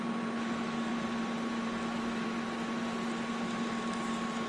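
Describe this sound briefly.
Steady electrical hum of a Lincoln TIG200 Squarewave TIG welding set running during TIG welding of silicon bronze: a low tone with a fainter, higher whine, unchanged throughout.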